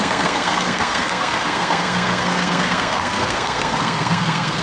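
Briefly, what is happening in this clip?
Lionel O gauge NW-2 switcher and freight cars running along three-rail track.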